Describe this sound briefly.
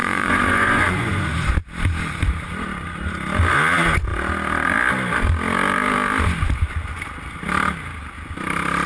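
2008 Honda CRF250R's single-cylinder four-stroke engine being ridden hard, revving up and falling off again and again as the throttle opens and closes.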